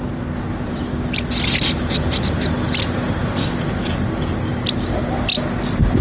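House martins calling at the nest: short, sharp high chirps every second or so, with a quick twittering burst about one and a half seconds in. Low muffled thumps on the microphone begin near the end.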